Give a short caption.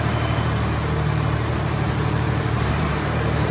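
Hydraulic power unit of a mobile scrap car baler running steadily under load as its cylinders raise the press lid.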